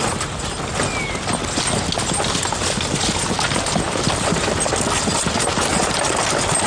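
Hooves of a pair of horses pulling a carriage, clip-clopping at a trot on a dirt track, growing slowly louder.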